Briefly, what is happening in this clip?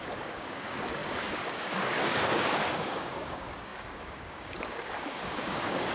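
Sea waves breaking and washing over rocks.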